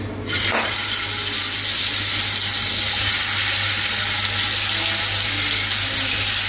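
Yogurt-marinated chicken pieces sizzling in hot oil in a frying pan as they are laid in. The sizzle starts suddenly about half a second in and then runs as a steady hiss.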